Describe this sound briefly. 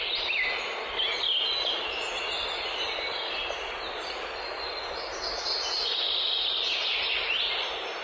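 Birds singing over a steady soft outdoor hiss.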